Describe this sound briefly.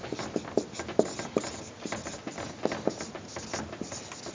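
Marker writing on a whiteboard.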